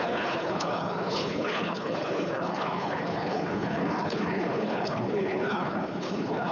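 Indistinct chatter of voices in a small eatery, with a few light clicks of a metal spoon against a ceramic bowl, two of them near the middle.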